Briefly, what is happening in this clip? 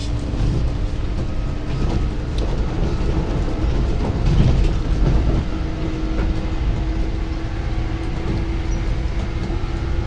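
Onboard running sound of a 113 series electric train: a steady rumble of wheels on rail with a traction-motor hum that climbs slowly in pitch.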